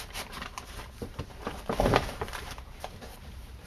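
Paper and card rustling and tapping as the pages, fold-outs and photo mats of a handmade paper bag scrapbook album are handled and turned, with a louder soft knock about one and a half seconds in.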